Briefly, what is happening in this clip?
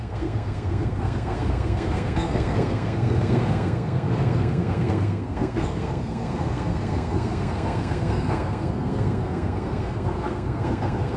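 1960 Duewag GT8 tram heard from inside the car as it gets under way and runs along the track.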